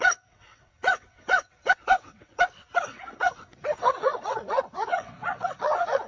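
A dog yelping in short, high-pitched cries: about six separate yelps spaced out at first, then coming faster and overlapping from about two and a half seconds in.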